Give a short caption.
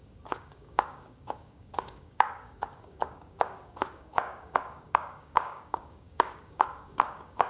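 Kitchen knife slicing garlic cloves on a cutting board.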